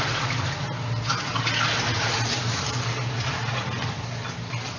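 Steady rush of running or sloshing water over a constant low hum.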